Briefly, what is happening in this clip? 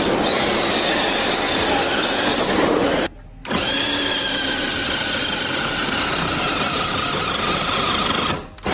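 Toy-grade 1/8-scale electric RC rally car driving fast on a marble floor: its motor and gears whine, the pitch rising and falling with the throttle.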